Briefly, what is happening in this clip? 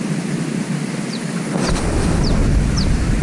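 Small bird calling repeatedly in short, high, falling chirps, with a few light clicks.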